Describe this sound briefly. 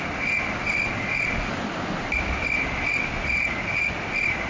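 Small lake waves breaking and washing on a sandy shore, a steady hiss with wind.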